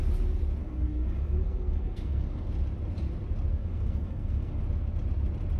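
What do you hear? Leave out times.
Volvo B7TL double-decker bus under way, heard from inside the saloon: a steady low rumble from its Volvo D7C straight-six diesel.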